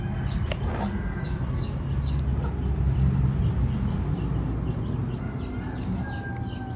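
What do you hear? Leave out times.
Chickens clucking.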